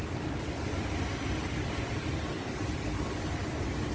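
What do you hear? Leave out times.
Steady hum and rumble of a factory floor, with production machinery and ventilation fans running and a faint steady tone running through it.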